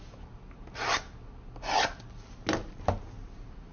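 Plastic shrink wrap being scratched and torn off a cardboard trading-card box by gloved hands, in four short strokes that come closer together towards the end.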